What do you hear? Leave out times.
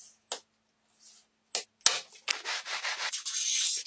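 Hand work on a small object: scattered clicks and short scrapes.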